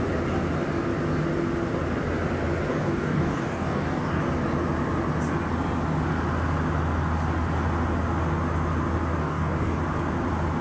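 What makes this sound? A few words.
metro train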